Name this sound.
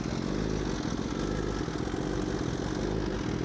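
motorcycle engine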